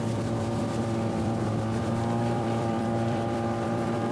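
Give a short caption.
Outboard motor running steadily, driving an inflatable boat at speed, with wind buffeting the microphone.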